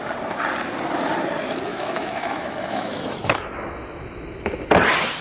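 Skateboard wheels rolling steadily over rough asphalt, then a sharp snap of the board a little before three and a half seconds in and a loud clack about a second later as the board comes down on the pavement during a flip trick.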